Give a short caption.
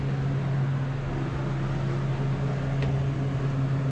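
Walk-in cooler refrigeration system running with a steady hum while it pulls the box temperature down after a new expansion valve and refrigerant charge.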